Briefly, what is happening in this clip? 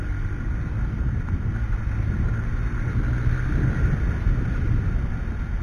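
Motorcycle riding along a street, heard through a helmet-mounted camera.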